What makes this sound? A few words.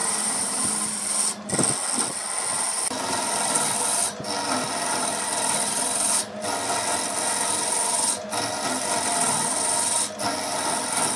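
woodworking tool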